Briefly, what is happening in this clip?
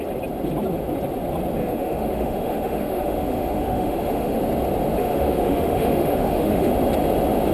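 Steady rushing cockpit noise of an Airbus A340-300 in flight, the airflow and engine hum heard inside the flight deck.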